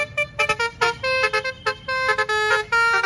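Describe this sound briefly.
Basuri telolet horns on passing tour buses playing a fast tune of short, clipped notes one after another.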